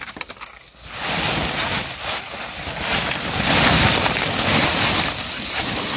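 Woven plastic sacks rustling and crackling as they are dragged and flapped off a pile of split firewood, loudest about three and a half seconds in when one is lifted and shaken.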